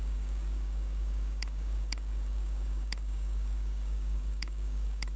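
Computer mouse clicking: about nine short sharp clicks at irregular intervals as edges are picked one by one, over a steady low hum.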